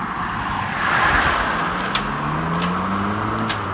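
Road traffic: a car's engine note rising steadily in pitch over the second half, over a steady road hum, with a brief rush about a second in as the time-trial bicycle passes close by. A few sharp clicks in the second half.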